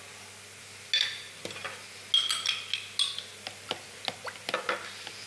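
Clinks and knocks of small glass jars, lids and a plastic tub being handled and set down on a table: a string of sharp taps, the loudest about two seconds in.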